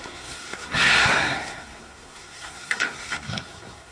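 Sheets of paper handled and shuffled close to a handheld microphone: one loud rustle about a second in, then a few light clicks and taps.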